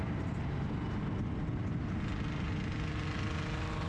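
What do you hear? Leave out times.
Cars driving along at a cruise: steady engine and road noise with a heavy low rumble, heard from a moving car.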